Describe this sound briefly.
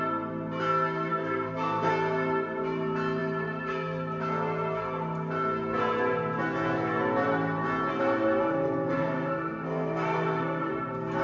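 Five church bells, tuned A, B, C-sharp, E and high A, ring together in a continuous peal. The strikes overlap irregularly over a sustained ringing hum. The largest, deepest bell weighs about 3.1 tonnes, and the four lower bells were cast by Pfundner in 1961.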